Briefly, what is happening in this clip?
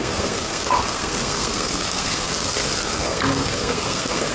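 Water sprinkling from a watering can's rose onto wet garden soil.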